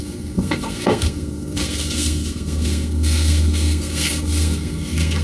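Metal kitchen tongs clicking sharply two or three times about half a second in, then soft rustling from handling them, over a steady low hum.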